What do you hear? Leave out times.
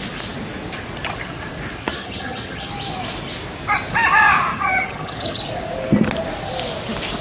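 Outdoor rural birdsong: small birds chirping repeatedly over a steady insect drone.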